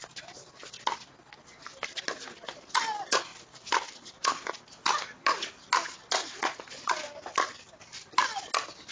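Pickleball rally: hard paddles striking a plastic pickleball, a quick series of sharp pops about two a second that come closer together in the second half.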